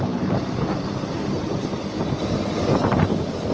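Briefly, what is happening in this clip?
Wind buffeting the microphone of a moving Suzuki motor scooter, with the scooter's small engine running at a steady cruising pitch underneath. The gusts swell louder a few times.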